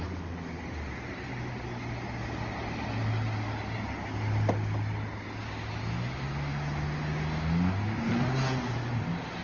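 Car engine running steadily over road noise. Its pitch climbs in the last few seconds, then rises and falls quickly a little before the end as it revs.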